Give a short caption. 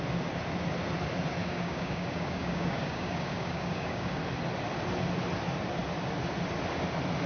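Autorack freight cars rolling past on the track: the steady noise of steel wheels running on rail, with a low hum underneath throughout.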